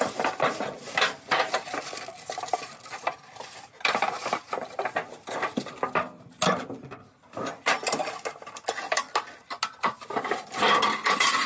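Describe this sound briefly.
Thin sheet-metal floor vent boot being handled and its tabs bent by hand: repeated metallic clattering and crinkling, with short pauses.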